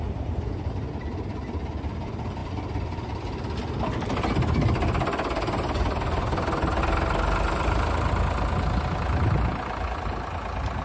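Ford 3600 tractor's three-cylinder diesel engine running, growing louder about halfway through and easing off slightly near the end.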